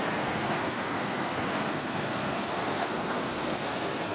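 Steady rushing of a fast, muddy flash-flood torrent pouring over and eating away a road edge.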